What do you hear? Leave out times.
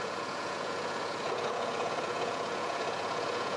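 Axminster Workshop AW405FS scroll saw running steadily, its reciprocating blade cutting a small spiky shape out of thin wood.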